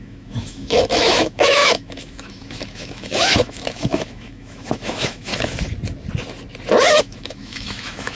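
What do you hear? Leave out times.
Zipper of a zippered GoPro travel case worked in several short rasps, with lighter rubbing of the case's fabric as it is handled between them.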